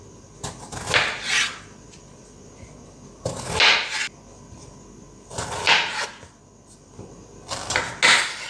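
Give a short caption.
Kitchen knife cutting long purple eggplants into chunks on a wooden cutting board.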